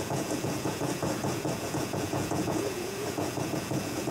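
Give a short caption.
Pen writing on a notebook page.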